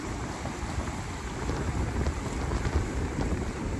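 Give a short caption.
Small ocean waves washing and swirling around boulders on a rocky shore, a steady rushing surf noise, with wind rumbling on the microphone.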